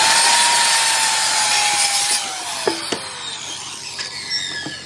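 Corded circular saw cutting through a wooden board, its motor running at speed through the cut. About two seconds in the cut ends and the trigger is released, and the blade spins down with a falling whine. There are a couple of sharp knocks about three seconds in.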